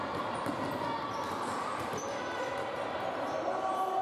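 Basketball game sounds in a reverberant gym: a ball bouncing on the wooden court, sneakers squeaking briefly, and players' and spectators' voices over the play, with a sharp knock near the end.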